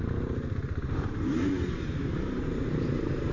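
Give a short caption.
KTM motorcycles riding along, engines running steadily.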